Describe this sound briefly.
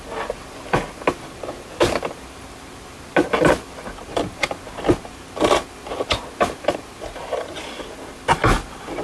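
Cardboard jigsaw puzzle pieces being picked up, shuffled and set down on a tabletop: scattered light taps and clicks.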